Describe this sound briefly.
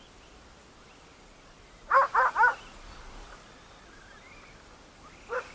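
Dog barking in several quick bursts of short, high-pitched barks, three to five in a row, with single barks between.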